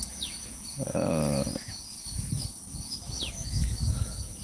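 A farm animal calls once, briefly, about a second in, a wavering call. A bird gives a couple of short falling chirps over a low outdoor rumble.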